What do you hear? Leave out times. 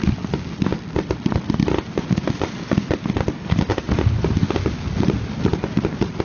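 Fireworks display in a continuous barrage: aerial shells bursting in rapid, overlapping bangs with no pause.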